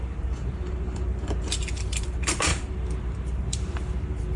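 Light handling noises of small objects on a workbench: a sharp click at the start, scattered faint ticks, and a louder brief clatter and rustle about two and a half seconds in, over a steady low hum.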